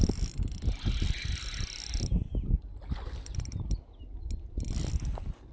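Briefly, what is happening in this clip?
Spinning reel being cranked, its drag ratcheting, while a hard-fighting fish is played on the line; wind rumbles on the microphone.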